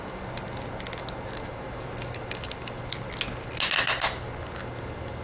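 Small plastic dashcam rear camera being handled and tilted on its mount: a few faint clicks, then a quick run of about five sharp clicks a little after three and a half seconds in.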